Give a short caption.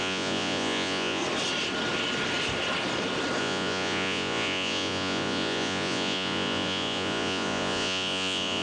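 Aircraft turbine engines running at idle: a steady rush with a high whine held at one pitch.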